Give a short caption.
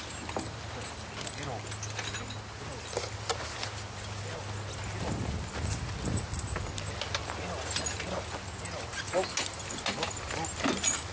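Horses stamping and shifting in harness.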